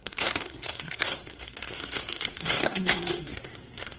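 Foil wrapper of a trading-card pack being torn open and crinkled, in irregular crackling bursts that are loudest about half a second in and again around two and a half seconds in.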